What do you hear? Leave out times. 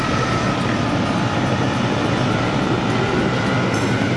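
Motor scooter riding at road speed: wind rushing over the microphone with the steady drone of the engine, and a thin whine that rises and falls.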